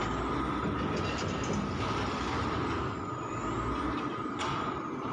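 SANY reach stacker's diesel engine running as the machine drives and turns across the container yard, with a steady whine over the engine noise. Two sharp knocks near the end.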